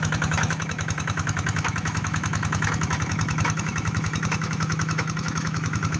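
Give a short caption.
Kubota RD85 single-cylinder diesel engine of a two-wheel hand tractor running steadily under load while pulling a plow through mud, a fast even chugging beat.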